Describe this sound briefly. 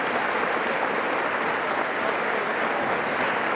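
Sustained audience applause, steady and loud throughout, with a few voices faintly through it.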